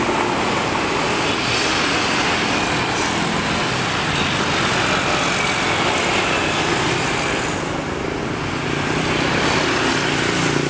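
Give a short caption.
Airbus A330-243 airliner's twin Rolls-Royce Trent 700 turbofan engines at takeoff thrust during the takeoff roll.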